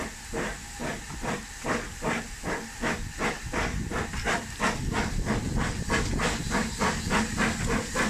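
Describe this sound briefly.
Double Fairlie narrow-gauge steam locomotive David Lloyd George working hard as the train gathers speed.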